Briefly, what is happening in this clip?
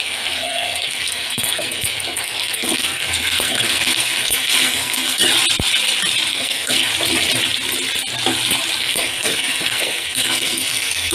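Potato sticks frying in oil in a stainless steel kadai with a steady sizzle, while a spatula stirs them, with frequent sharp clinks and scrapes against the steel pan.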